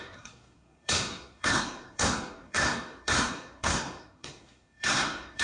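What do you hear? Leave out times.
Blacksmith's hand hammer striking hot iron on an anvil, each blow ringing.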